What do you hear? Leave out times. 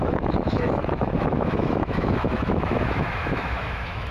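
Wind rushing and crackling on the microphone inside a moving car, over the car's own running and tyre noise.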